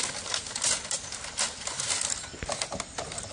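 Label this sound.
clicks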